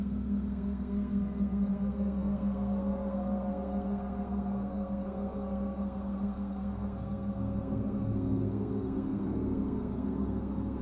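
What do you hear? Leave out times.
Large Paiste gongs played softly with a mallet.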